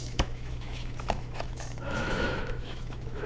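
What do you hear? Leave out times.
Paper rustling and crinkling as a folded instruction booklet is handled and its pages turned, in many short irregular rustles and clicks over a steady low hum.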